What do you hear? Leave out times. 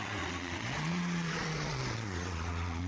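Rally car engine at full throttle on a gravel stage, its revs climbing and dropping again and again with gear changes as the car passes, over a steady hiss of tyres on gravel.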